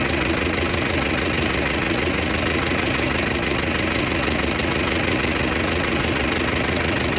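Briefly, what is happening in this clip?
Mahindra Yuvo 575 tractor's four-cylinder diesel engine running steadily at low revs.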